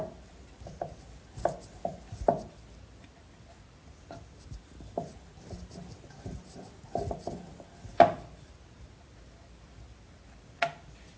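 Wooden rolling pin rolling out chapati dough on a round wooden board: soft rubbing broken by scattered short wooden knocks, the loudest a little after halfway.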